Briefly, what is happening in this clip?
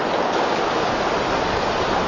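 Steady rush of river water pouring down a rocky cascade into a pool, with whitewater churning continuously.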